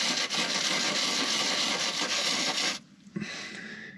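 Wire brush scrubbing rust-pitted car body steel coated in rust-remover gel, in quick repeated strokes, working the gel into the pits to dissolve the rust. The scrubbing stops about three seconds in, leaving a quieter hiss.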